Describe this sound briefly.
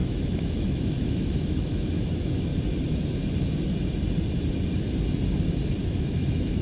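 Steady, deep cabin noise of an airliner in flight, heard inside the passenger cabin: engines and rushing air in an even drone, with a faint high whine over it.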